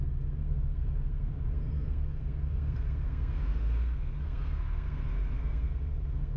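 Bus engine running with a steady low drone, heard from inside the driver's cab as the bus moves slowly in traffic. About two and a half seconds in, a rushing noise swells and fades over a few seconds as another bus passes close alongside.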